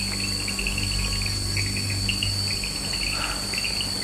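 Chorus of forest insects, crickets among them: a steady high-pitched whine with rapid, broken chirping over it.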